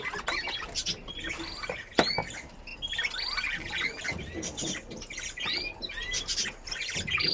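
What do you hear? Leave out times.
Many budgerigars chattering at once, a dense run of short rising-and-falling chirps and squawks that goes on without a break.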